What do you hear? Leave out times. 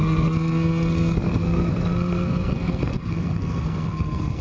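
Motorcycle engine running under way with wind and road noise.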